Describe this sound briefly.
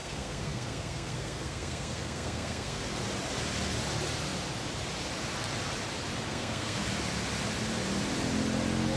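Heavy rain falling steadily on a wet road.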